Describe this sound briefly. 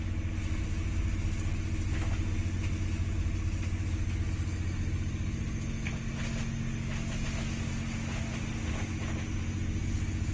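Steady low drone of a ship's engine heard inside the wheelhouse.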